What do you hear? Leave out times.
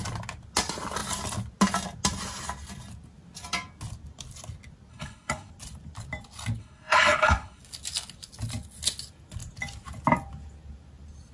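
Chunks of cut onion dropped by hand into a pot of mackerel pieces.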